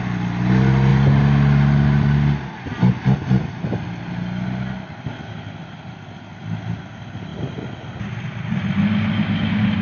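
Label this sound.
truck engine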